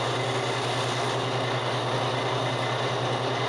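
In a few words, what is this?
lathe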